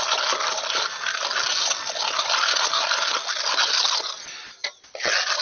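Hand-held stick blender whirring in a saucepan, pureeing cooked strawberry and rhubarb until smooth. It runs for about five seconds, stops for half a second, then starts again near the end.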